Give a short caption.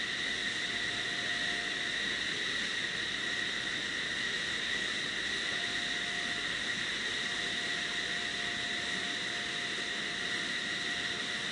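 TUSAŞ MMU fighter's twin General Electric F110 turbofan engines running with a loud jet rush.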